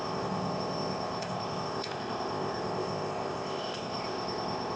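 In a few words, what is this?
hot air station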